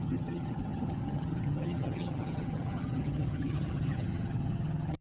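A steady low motor rumble, louder for the last couple of seconds, that cuts off suddenly near the end, with faint voices in the background.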